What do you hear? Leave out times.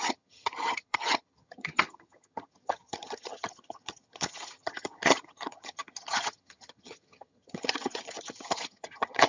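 Clear cellophane shrink wrap being torn and peeled off a sealed box of basketball trading cards.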